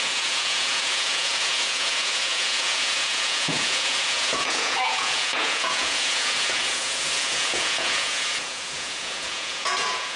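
Minced beef and radish sizzling in a hot wok while being stir-fried, with a steady hiss and scattered knocks and scrapes of a wooden spatula against the pan. The sizzle gets quieter about eight seconds in, and a few louder clatters come near the end.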